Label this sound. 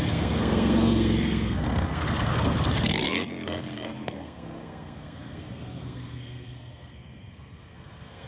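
motorcycle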